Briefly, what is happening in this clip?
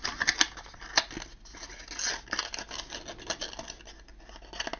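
Cardboard packaging insert and paper inserts being handled and folded: scattered short scrapes, rustles and small clicks of cardboard, fairly quiet.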